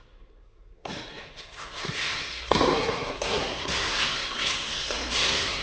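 Tennis ball struck by rackets and bouncing during a doubles rally, with players' shoes scuffing on the clay court. A few sharp hits stand out, the loudest about two and a half seconds in.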